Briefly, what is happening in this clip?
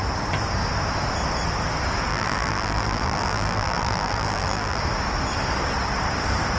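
Steady outdoor background hiss with an even, high drone of crickets, and a few faint clicks and scrapes of a Zippo lighter being struck without lighting the stove.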